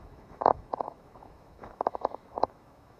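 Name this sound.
footsteps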